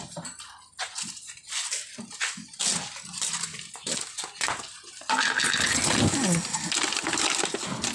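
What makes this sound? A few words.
rabbit cage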